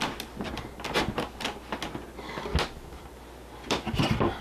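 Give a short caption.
Irregular wooden knocks, taps and clatter as finger-jointed cedar boards are handled and fitted together on a table.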